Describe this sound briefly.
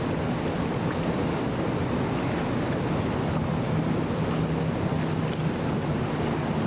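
River jet boat running up through a whitewater rapid at speed: a loud, steady rush of churning water and spray.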